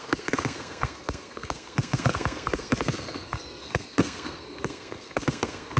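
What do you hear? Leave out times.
Consumer aerial fireworks firing a rapid, unbroken barrage: shots and crackling bursts overlapping one another.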